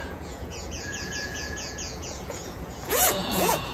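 Zipper of a quilted portable sauna blanket being pulled open in two quick strokes about three seconds in.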